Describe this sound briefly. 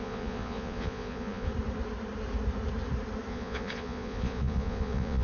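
A honeybee swarm buzzing in a dense, steady drone, the bees agitated as their cluster in the tree is disturbed with a pole.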